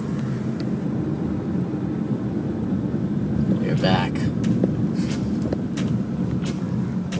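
Steady low drone of engine and tyre noise heard from inside a moving car's cabin, with a brief voice about four seconds in and a few light clicks.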